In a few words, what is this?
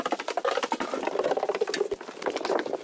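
water tap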